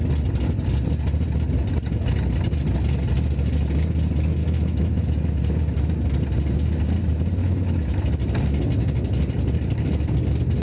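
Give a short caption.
Dirt-track race car's V8 engine heard from inside the cockpit, running loud at low revs as the car creeps along.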